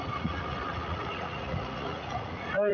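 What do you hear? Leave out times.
Motorcycle riding along a road.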